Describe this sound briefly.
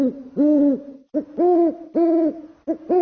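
An owl hooting.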